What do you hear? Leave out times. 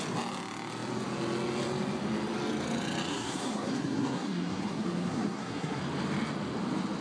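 A pack of stock car engines racing on a short oval, several running at once, their pitch rising and falling as the cars pass close by and pull away. The sound is loud and continuous.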